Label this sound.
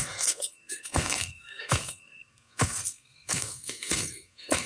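digging tool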